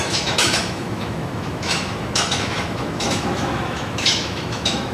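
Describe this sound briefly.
Metal clinks and knocks of stainless exhaust parts and bolt hardware being handled and fitted by hand: about a dozen separate sharp taps and clunks, irregularly spaced, over a steady background hiss.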